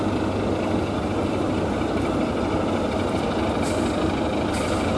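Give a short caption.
Heavy diesel engine running steadily, a low drone with a constant hum.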